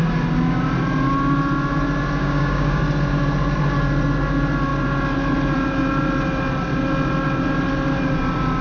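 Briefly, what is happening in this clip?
Kubota LX2610 compact tractor's three-cylinder diesel engine running steadily under load, driving a front-mounted LX2980 snowblower that is throwing snow.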